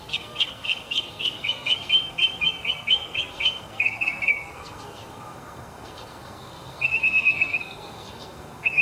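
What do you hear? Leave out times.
Northern mockingbird singing.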